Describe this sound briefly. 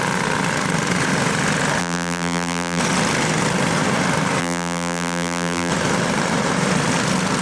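A pack of quarter midget race cars running laps together, their small engines making a steady, continuous drone.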